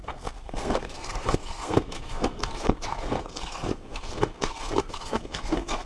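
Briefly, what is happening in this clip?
Biting and chewing soft white ice close to the microphone.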